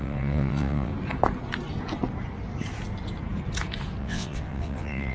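Light handling noises, scattered small clicks and rustles, as a hook-and-loop strap is wrapped and pressed shut around a bicycle handlebar and frame tube, with one sharper click about a second in.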